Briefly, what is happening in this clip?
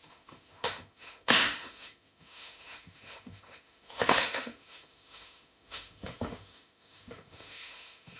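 A kitchen knife shaving the peel off a pumpkin on a plastic cutting board: about ten short, irregular scraping strokes.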